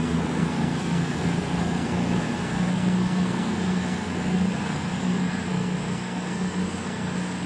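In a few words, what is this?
diesel train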